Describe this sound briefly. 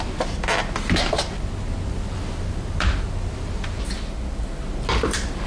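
Plastic food containers and jars being set down and shifted about in a clear plastic storage basket.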